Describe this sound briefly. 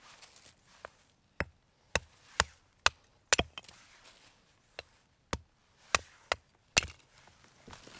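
Penobscot Bay kindling axe splitting firewood into kindling on a wooden chopping block.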